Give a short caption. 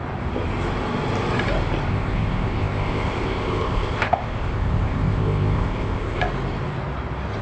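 Steady rumbling background noise, with a few short clicks from eating grilled chicken by hand.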